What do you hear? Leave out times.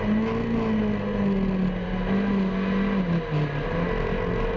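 MG Metro race car's A-series four-cylinder engine running hard under race load, heard from inside the cabin.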